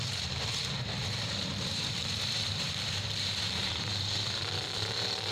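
Several demolition derby cars' engines running together in a steady low rumble, with one engine revving up, rising in pitch, near the end.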